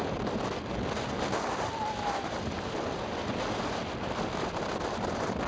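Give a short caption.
Wind rushing over the microphone and the rumble of a steel roller coaster train running fast along its track.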